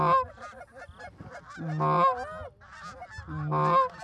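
Canada geese honking: a flock calling over and over, many honks overlapping, with three much louder honks about two seconds apart.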